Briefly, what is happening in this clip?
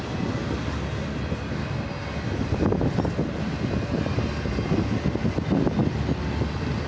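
Double-stack intermodal container train's well cars rolling past close by: a steady rumble of steel wheels on rail.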